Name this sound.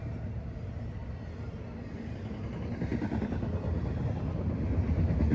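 freight train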